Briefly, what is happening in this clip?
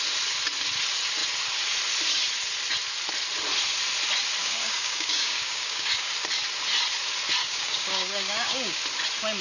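Chili peppers, green peppercorns and young peppercorns with palm sugar sizzling steadily as they fry in hot oil in a wok, stirred with a metal ladle that scrapes and clinks against the pan now and then.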